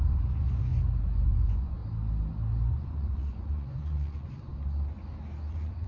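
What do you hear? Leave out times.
Leafy greens being picked by hand.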